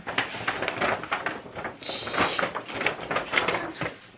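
Stiff paper crackling and rustling as hands rummage inside a large paper shopping bag, trying to pull something out, with a sharp knock near the end.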